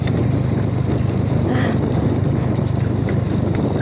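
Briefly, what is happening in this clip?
Motorcycle engine of a tricycle running at a steady pace while riding, heard from on board.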